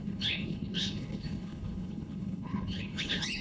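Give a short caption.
Short, high animal calls, about five of them in quick succession, over a low steady hum.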